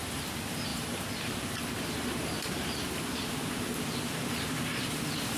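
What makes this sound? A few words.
chirping animal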